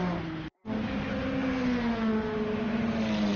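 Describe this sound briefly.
Car engines at high revs on a race circuit, their note sliding down as the cars pass.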